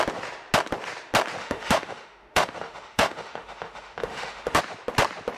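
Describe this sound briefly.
Rapid 9 mm pistol fire from a S&W M&P9 Pro on an IPSC course of fire: about two dozen shots, mostly in quick pairs with short pauses between groups while the shooter moves between targets.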